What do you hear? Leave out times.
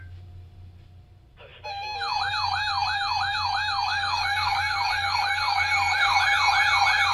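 A weather radio broadcast sends three short screeching data bursts, the SAME header of an Emergency Alert System message.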